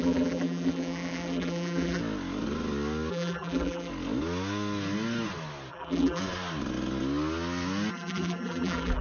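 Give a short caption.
Husqvarna enduro motorcycle engine revved in quick repeated bursts.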